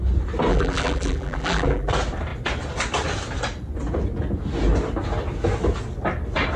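Cardboard box and packaging being handled and pulled apart: an irregular scatter of short rustles, scrapes and knocks.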